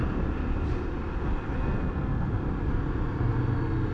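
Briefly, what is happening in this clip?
Honda XRE300's single-cylinder engine running under way at road speed, with steady wind and road noise on the microphone.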